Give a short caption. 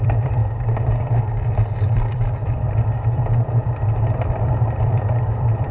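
Bicycle riding noise picked up by a handlebar-mounted GoPro: a steady low rumble of wind and tyres rolling on pavement.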